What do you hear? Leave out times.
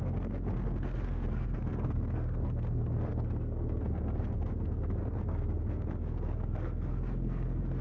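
Steady wind rushing over the microphone of a moving motorcycle, over the constant low drone of a Kawasaki VN750 Vulcan's V-twin engine holding an even speed.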